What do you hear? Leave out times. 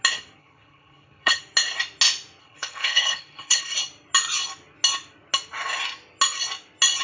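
A spoon and a glass plate clinking and scraping against glass as chopped vegetables are scraped off the plate into a glass bowl.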